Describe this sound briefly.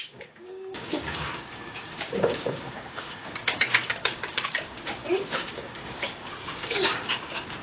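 A Chihuahua searching scent vessels: bouts of rapid sniffing and scrabbling, with short high-pitched whimpers and a few sharp knocks.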